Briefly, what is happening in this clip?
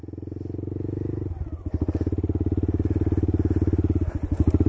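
Stomp 125 pit bike's single-cylinder four-stroke engine running while ridden.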